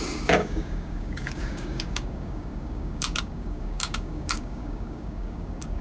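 Small sharp clicks and taps, irregular and about nine in all, from hands handling a Grendel P12 pistol frame and its parts, with a short rustle at the start.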